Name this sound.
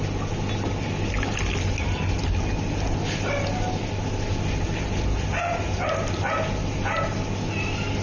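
dog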